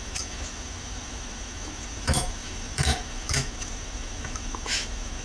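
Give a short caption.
A needle file on a small cast-metal model part: a handful of faint, short scrapes and clicks, scattered irregularly through near silence, as the top of the part is smoothed.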